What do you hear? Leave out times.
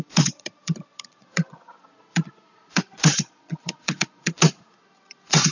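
Computer keyboard being typed on: slow, uneven keystrokes, single clicks with short pauses between words.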